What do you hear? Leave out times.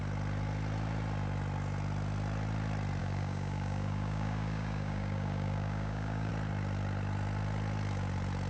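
New Holland 3630 tractor's diesel engine, fitted with a modified fuel pump and turbo, running steadily under heavy load while pulling a tyne cultivator through hard soil.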